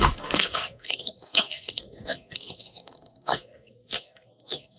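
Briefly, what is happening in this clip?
Glossy slime being stretched, pulled apart and pressed by hand, making irregular sticky crackles and sharp pops in bursts, with short quiet pauses between handfuls.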